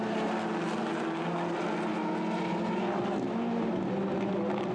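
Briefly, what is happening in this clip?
A pack of rallycross supercars, turbocharged four-cylinder racing engines, running hard together in a steady blended engine note that shifts slightly in pitch.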